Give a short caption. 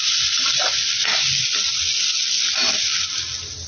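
Sliced onions and garlic cloves sizzling in hot oil in a kadhai, being sautéed until lightly browned, with a steel spoon scraping and clicking against the pan as they are stirred.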